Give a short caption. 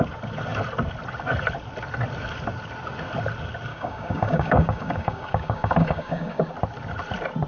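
Kayak paddling on choppy water: paddle blades dipping and splashing, with water slapping against the kayak's hull.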